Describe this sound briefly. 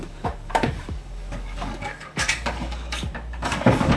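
Cardboard boxes and household items being handled and pulled off closet shelves.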